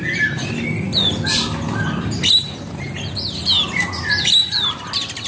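Many small caged songbirds chirping and calling at once: short overlapping notes, several sliding down in pitch, with a few sharp clicks among them over a low steady background hum.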